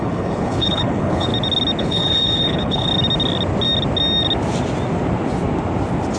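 Handheld metal-detector pinpointer beeping in high-pitched tones as it is probed through a pile of dug beach sand, homing in on a buried coin. The beeps come short at first, then longer and nearly continuous, and stop about four and a half seconds in.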